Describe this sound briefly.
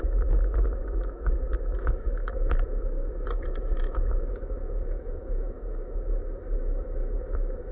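Riding noise on a bicycle-mounted SJ4000 action camera: wind buffeting the microphone as a steady heavy rumble.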